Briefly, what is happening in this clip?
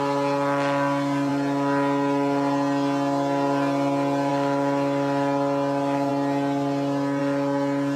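A ship's horn sounding one long, steady blast of several tones together.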